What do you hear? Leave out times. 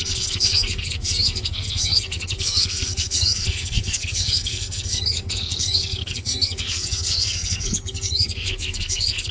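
Bird-lure recording of many small songbirds chirping and calling at once: a dense, rapid, high-pitched twittering, meant to draw small birds in, over a steady low hum.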